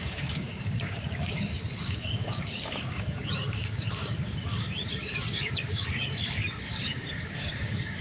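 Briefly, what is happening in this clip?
Many birds chirping and calling in a dense, continuous chorus, over a steady low rumble.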